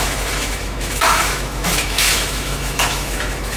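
A few light clicks and rustles as foil cupcake liners are pulled apart and set into a cupcake pan.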